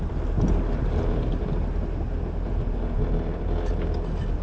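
Fishing boat's motor running steadily with a low hum, and a few light clicks near the end.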